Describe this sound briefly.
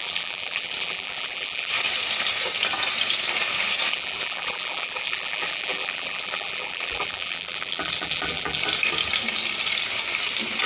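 Chopped onions sizzling as they fry in hot oil in a pan, a steady high hiss.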